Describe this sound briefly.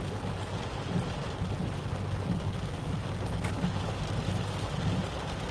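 Rain falling on a moving car, heard from inside the cabin, over the low steady hum of the car's engine.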